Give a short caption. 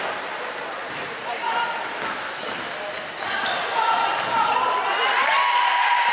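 Basketball game in a large gym: a ball bouncing on the wooden court amid footfalls, with voices of players and courtside people calling out, echoing in the hall.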